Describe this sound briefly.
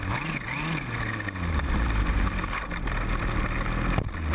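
Small two-stroke gas engine of a 1/5-scale RC buggy, heard from a camera mounted on the car, revving up and down over and over as it is driven around the track. Other RC cars' engines run close by.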